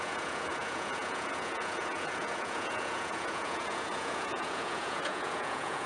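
New Holland CR combine's engine running steadily, a constant even drone. A single sharp click comes a little over four and a half seconds in.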